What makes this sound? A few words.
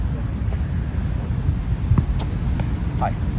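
ball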